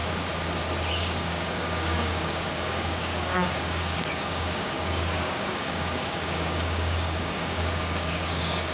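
Deer fly buzzing as it beats its wings, trapped in a spider web, in spells broken by short pauses. A brief sharp click about three seconds in, and a fainter one shortly after.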